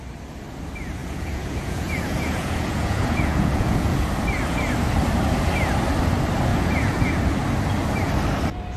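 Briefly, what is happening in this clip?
Street traffic noise fading in and building to a steady rush of passing vehicles, with short high chirps now and then.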